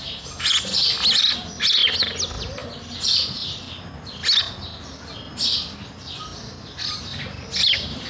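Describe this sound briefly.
House sparrows chirping.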